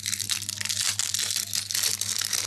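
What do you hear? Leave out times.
Continuous crackly rustling and crinkling, irregular and dense, over a steady low hum.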